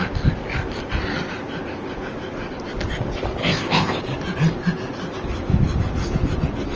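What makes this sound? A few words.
pug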